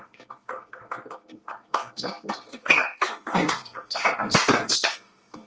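Table tennis rally: the plastic ball clicking sharply off the bats and the table, a few hits a second, quickening and growing loudest in the second half before stopping shortly before the end as the point is won.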